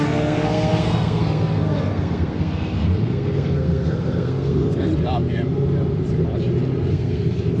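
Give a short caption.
Ford Falcon GT's 5.4-litre DOHC V8 being driven under light load.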